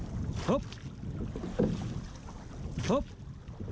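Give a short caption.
A crew rowing a wooden llaut in unison.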